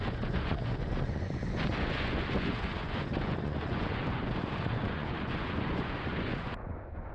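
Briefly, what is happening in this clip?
Wind buffeting a helmet-mounted microphone on a moving motorcycle.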